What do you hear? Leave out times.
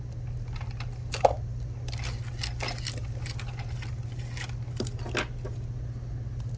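Scattered light clicks and short paper rustles from paper money and a printed sheet being handled on a desk.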